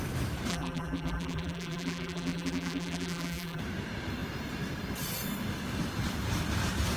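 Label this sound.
freight train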